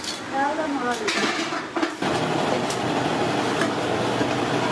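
A few light metal clinks from an aluminium pressure cooker lid being handled, then from about two seconds in the steady running of a vertical drilling machine, with a few faint clicks.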